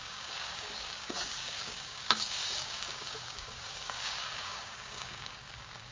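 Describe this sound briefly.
Noodles and vegetables sizzling in a hot wok as they are stir-fried with a perforated metal spatula, with a few sharp clinks of metal on the pan.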